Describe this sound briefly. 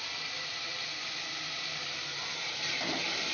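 Tomato masala sizzling in a metal pot on a gas flame, the tomatoes already cooked down soft.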